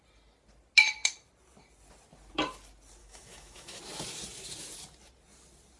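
Aluminium machine plates clinking together with a short metallic ring about half a second in, then a single knock. After that comes a soft scraping rustle as a polystyrene foam insert is lifted out of the cardboard box.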